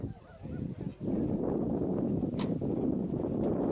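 Breeze buffeting the microphone: a low, rushing rumble that drops away briefly near the start, then returns.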